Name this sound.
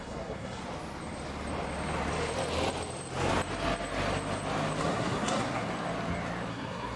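goat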